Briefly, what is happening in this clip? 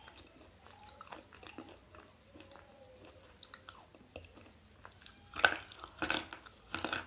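Slate pencil being bitten and chewed close to the microphone.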